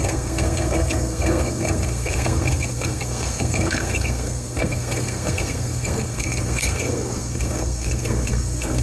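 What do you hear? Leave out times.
Large tailor's shears cutting through coat fabric on a cutting table: a run of small, fairly regular snipping clicks as the blades close.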